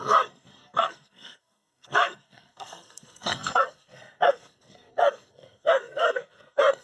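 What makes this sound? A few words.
dog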